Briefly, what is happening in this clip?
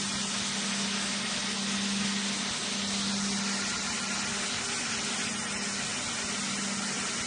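Wet abrasive blasting nozzle spraying a high-pressure water-and-sand jet onto a steel pipe.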